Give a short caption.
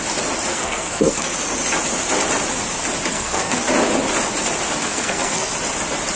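Chicken curry simmering in an iron kadai over an open fire: a steady bubbling hiss.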